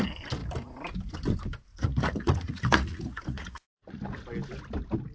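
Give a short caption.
Water slapping against the hull of a small fishing boat, with wind on the microphone and scattered knocks.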